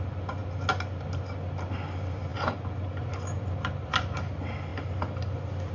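A welding ground clamp being handled and clamped on, giving a few scattered sharp metallic clicks and knocks over a steady low hum.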